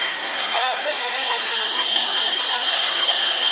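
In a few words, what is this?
ambience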